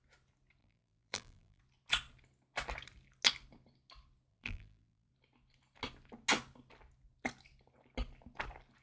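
Close-miked eating sounds: wet slurps and chews as a thick noodle from spicy malatang broth is sucked in. About a dozen short, sharp mouth sounds come at irregular intervals, starting about a second in.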